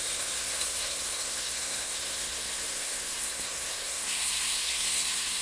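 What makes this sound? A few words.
tap water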